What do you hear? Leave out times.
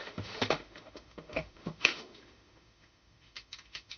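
Small knocks and clicks of test leads and clips being handled and connected on a workbench.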